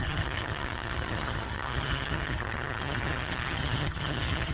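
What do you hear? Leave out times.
Wind rushing over the microphone of a camera on a fast-moving mountain bike, over a steady rumble of tyres on a wet dirt trail, with frequent short knocks and rattles from bumps.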